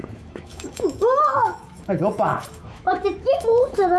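A bunch of keys jangling as they are dangled, with a macaque giving a short call that rises and falls about a second in.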